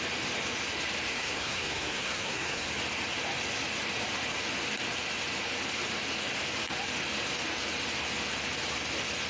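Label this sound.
ladle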